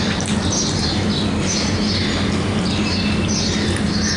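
Birds chirping over and over in the background, a short call about every half second, over a steady low electrical hum. A hand squishing and mixing rice on a steel plate adds a few faint clicks.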